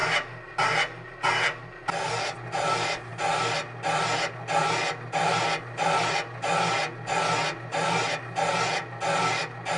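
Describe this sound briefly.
Home-built boring bar's cutter bit truing up a counterbore in a tractor rear end casting.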